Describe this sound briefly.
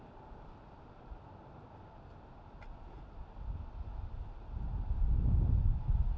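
Wind buffeting the microphone outdoors.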